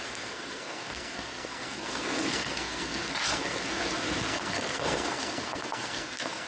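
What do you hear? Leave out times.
Dry fan-palm fronds rustling and scraping as they are lifted and laid over a bamboo roof frame, with a few short knocks.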